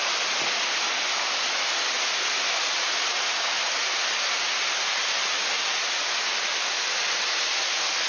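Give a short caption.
Waterfall pouring down a rock face: a loud, steady rush of falling, splashing water.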